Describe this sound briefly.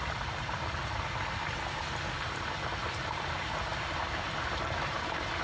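Flower-shaped dough fritters deep-frying in hot oil in a pan.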